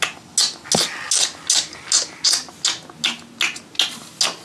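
Small sharp taps repeating steadily, about three a second.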